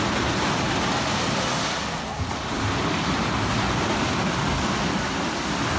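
Steady rushing of sea surf breaking on the shore, mixed with wind buffeting the microphone.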